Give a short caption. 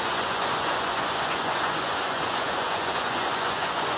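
Steady rain falling on tree foliage, an even, unbroken hiss.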